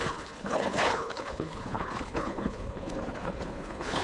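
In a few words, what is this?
mountain bike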